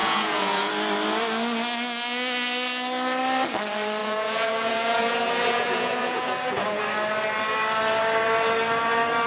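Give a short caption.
Rally car engine pulling hard through the gears.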